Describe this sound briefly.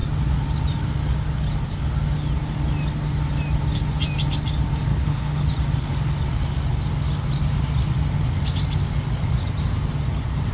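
A steady high-pitched drone of insects.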